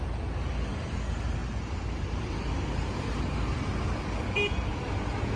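Steady low rumble of nearby road traffic, with a short horn-like toot about four and a half seconds in.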